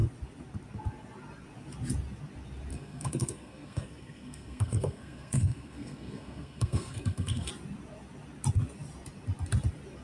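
Typing on a computer keyboard: slow, irregular keystrokes, single or in small clusters, with short pauses between them.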